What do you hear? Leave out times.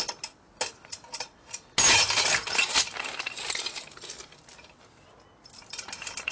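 Steel shackles, hook and chain of a crane-scale pull-test rig clinking and rattling in sped-up footage as 3D-printed metal tensile samples are loaded.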